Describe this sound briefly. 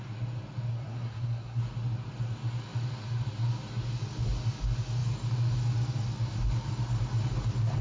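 A steady low rumble with a hiss over it, playing from the launch livestream on a computer.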